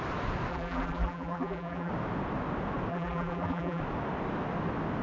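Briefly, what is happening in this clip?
Heavy rain falling steadily, a dense even hiss.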